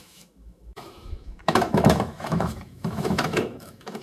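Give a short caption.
Hard plastic clattering, clicking and knocking as the drip tray with its coffee-grounds bin is handled and slid back into a Philips automatic espresso machine, in two bursts.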